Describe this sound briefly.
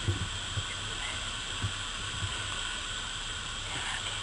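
Puppies scuffling and tugging at a rag toy on wood-shaving bedding: irregular soft thumps over a steady hiss.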